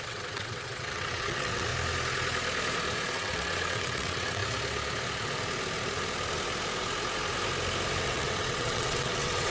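Engine of an open-topped off-road vehicle driving slowly along a dirt track. The low engine note shifts up and down a little, with road and wind noise over it.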